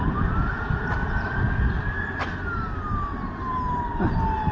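Emergency vehicle siren on a slow wail: the pitch climbs for about two seconds, falls slowly back down, and starts climbing again near the end. A low rumble runs underneath, with a few short clicks.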